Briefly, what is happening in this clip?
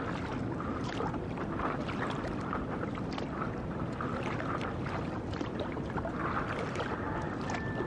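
Water splashing and trickling around a stand-up paddleboard as it is paddled across calm sea, with many small splashes and drips from the paddle strokes.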